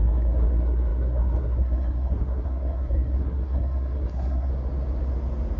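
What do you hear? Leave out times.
Car driving through city streets: a steady low rumble of engine and road noise.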